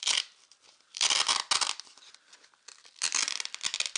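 Hook-and-loop (Velcro) fastener ripping apart as a flexible LED panel is peeled off a T-shirt's backing. There are three bursts: a short one at the start, a longer one about a second in, and a crackly one near the end.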